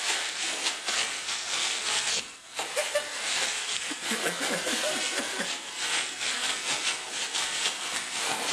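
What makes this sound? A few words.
bean bag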